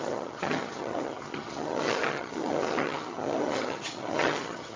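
Irregular knocks, clatters and scrapes of a person moving about and shifting a low rolling shop seat on a concrete floor, about a dozen sharp knocks over several seconds.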